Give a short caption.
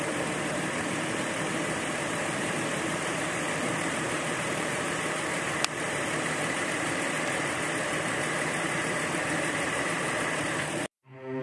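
An engine idling steadily.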